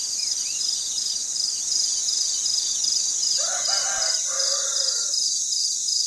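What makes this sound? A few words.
insects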